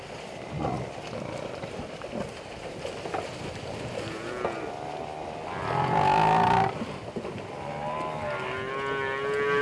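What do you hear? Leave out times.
Cape buffalo in a herd lowing.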